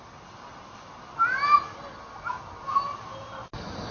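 Low outdoor background with short, arching animal calls: one longer call a little over a second in, then two brief ones about a second later.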